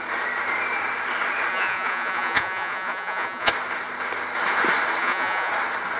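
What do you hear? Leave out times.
Woodland ambience.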